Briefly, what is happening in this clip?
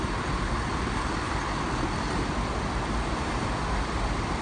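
Turbostar diesel multiple unit's underfloor diesel engines running as the train comes into the platform: a steady low drone.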